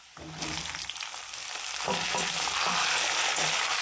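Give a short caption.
Cut ridge gourd pieces dropped into hot oil in a metal kadai.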